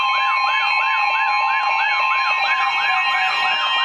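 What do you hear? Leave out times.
Several NOAA weather radios sounding their alert alarms together for a Special Marine Warning.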